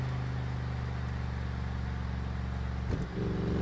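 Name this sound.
car engine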